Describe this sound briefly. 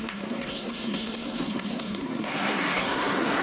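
Food sizzling on a steel griddle.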